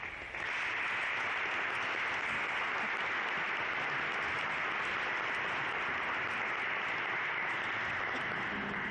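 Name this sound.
audience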